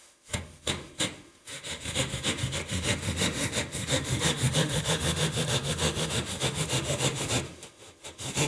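Hand drywall jab saw cutting through drywall in rapid back-and-forth strokes. A few separate strokes come first, then a long steady run of sawing, a short pause, and a last burst of strokes before it stops near the end.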